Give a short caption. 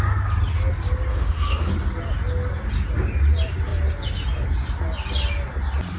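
Small birds chirping outdoors.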